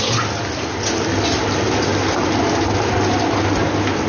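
Water poured into a pan of simmering chutney at the start, then quiet simmering as the coconut and sesame paste is stirred with a silicone spatula. One short sharp high click near the end.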